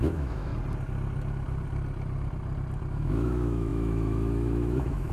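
Yamaha motorcycle engine running at low revs as the bike rolls slowly, with a steadier, higher engine note held for about a second and a half near the end.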